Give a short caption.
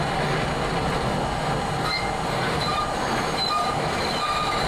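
An R32 subway car running on elevated track, its wheels rolling on the rails.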